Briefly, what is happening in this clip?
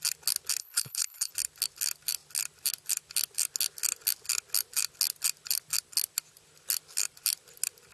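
Movement of a 1930s Kienzle pocket watch clicking.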